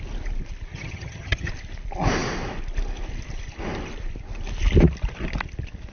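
Sea water sloshing and splashing close to the microphone, with a few louder washes and some wind on the microphone.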